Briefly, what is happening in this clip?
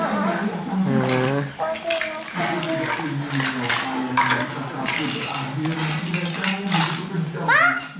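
Plastic toys clacking and clattering as they are handled and knocked together, with a few sharp clicks.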